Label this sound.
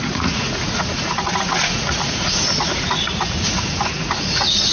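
leaf litter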